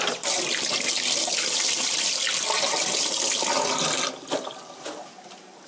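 Water running from a tap for about four seconds, then turned off.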